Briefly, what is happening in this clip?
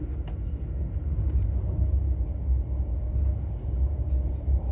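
High Speed Train (Class 43 power cars with Mark 3 coaches) running at speed, heard from inside a passenger coach.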